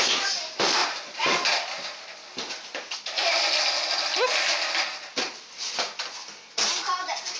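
Skateboard on a concrete floor: several sharp knocks and clacks of the board, and a stretch of steady wheel rolling noise in the middle, with a brief rising squeak.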